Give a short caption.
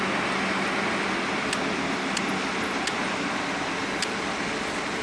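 CFR class 40 electric locomotive hauling a passenger train slowly past.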